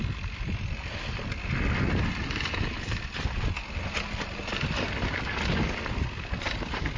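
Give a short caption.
Mountain bike rolling down a dirt singletrack: tyre and trail rumble with frequent knocks and rattles as the bike runs over bumps, and wind rushing on the microphone.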